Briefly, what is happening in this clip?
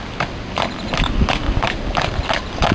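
A horse's hooves trotting on hard paving.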